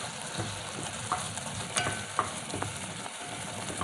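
Boiling rice being stirred with a utensil in an aluminium pot: a steady bubbling hiss with scattered clicks and scrapes of the utensil against the pot.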